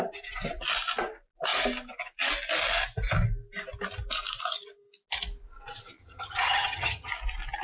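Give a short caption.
Instant cup noodle being opened and emptied by hand: the paper lid peeled back, the seasoning sachet pulled out from beside the dry noodle block, and dried flakes shaken out. The result is an irregular run of crinkling, rustling and crunching noises with short pauses.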